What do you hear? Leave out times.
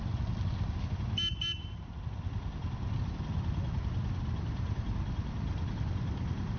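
Motorcycle engines running with a steady low rumble.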